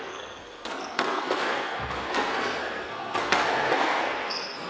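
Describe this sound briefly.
Squash ball being struck by rackets and hitting the court walls during a rally.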